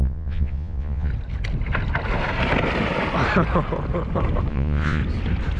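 Wind buffeting the microphone with a steady low rumble. About two seconds in there is a rushing splash and slosh of water as a person in a wetsuit lowers into a hole cut in lake ice, and a laugh comes at the very end.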